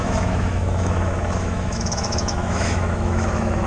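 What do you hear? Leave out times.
Helicopter flying slowly, a steady low hum.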